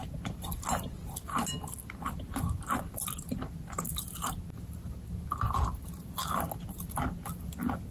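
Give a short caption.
Close-up chewing of a mouthful of wet white chalk: irregular crunching and crackling clicks, a few louder than the rest.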